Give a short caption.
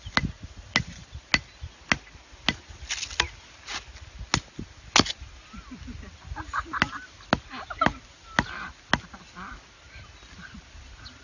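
Hatchet head knocking a wooden stake into the ground.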